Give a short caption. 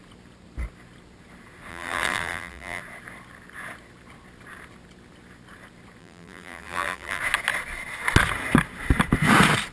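Dog lapping water from a bowl right at the collar-mounted camera.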